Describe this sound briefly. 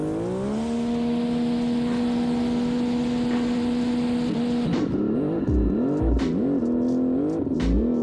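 Built turbocharged three-cylinder Sea-Doo RXP-X jet ski engine running hard at high rpm.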